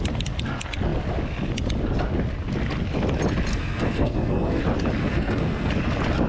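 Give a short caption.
Wind buffeting a GoPro's microphone as a Norco Sight mountain bike rolls fast downhill on a dry dirt trail, with steady tyre rumble and frequent short rattles and knocks as the bike goes over bumps.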